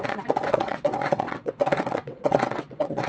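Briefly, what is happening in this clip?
Clear plastic cups repeatedly tapped and flipped on a wooden tabletop, making rapid irregular clacks and knocks, with voices in the room.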